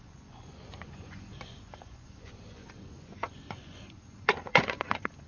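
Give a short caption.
A Ridgid Octane 18V cordless circular saw being handled while switched off: a few light clicks.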